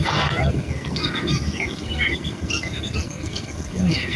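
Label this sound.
bird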